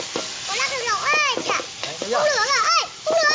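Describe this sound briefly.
Eel stir-frying in a hot wok over a gas burner: a steady sizzle with the spatula stirring and scraping.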